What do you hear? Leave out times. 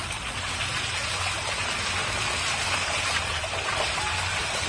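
Water running steadily over a tiled floor in a shallow sheet, a continuous rushing splash.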